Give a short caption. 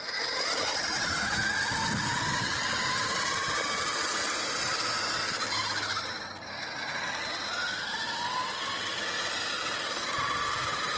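Nikko Stalker RC truck's electric motor and gears whining, the pitch rising and falling as it speeds up and slows.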